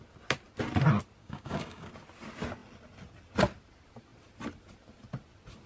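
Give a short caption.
A cardboard shipping box being handled and opened: cardboard scraping and rustling in short stretches, with a couple of sharp knocks.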